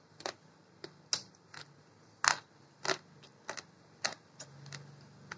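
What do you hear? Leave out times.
Slate pencils bitten and chewed between the teeth.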